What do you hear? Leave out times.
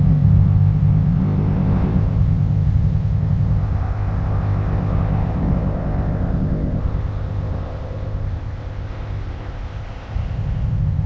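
Mercury 3.0-litre EFI V6 two-stroke outboard running at high speed, holding a steady pitch.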